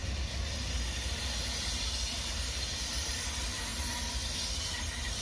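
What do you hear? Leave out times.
A double-stack intermodal freight train's container well cars rolling past, steel wheels rumbling steadily on the rails.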